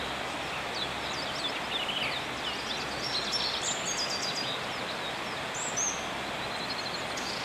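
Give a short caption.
Shallow rocky river flowing steadily.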